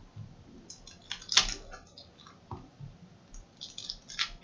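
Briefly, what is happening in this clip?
Trading cards being handled and tapped down onto a stack on a table.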